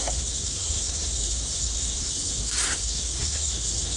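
Steady high-pitched insect chorus, probably crickets, with a few faint clicks and one short clatter about two and a half seconds in as the folding camping chair's frame and parts are handled.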